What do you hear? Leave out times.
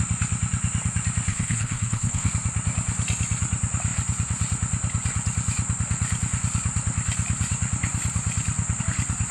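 Small engine-driven irrigation water pump running steadily, its engine chugging with an even, rapid beat.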